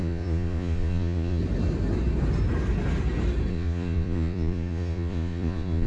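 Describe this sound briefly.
Freight cars of a mixed manifest train (tank cars, covered hoppers, boxcars) rolling steadily past, steel wheels running over the rails.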